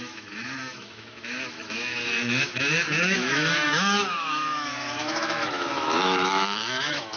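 Small dirt bike engines revving up and down as kids ride laps. The sound is fainter at first and loudest from about two seconds in, with quick rising revs as a bike passes close.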